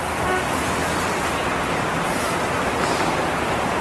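City road traffic ambience: the steady rumble and hiss of many vehicles, with a few faint short horn toots.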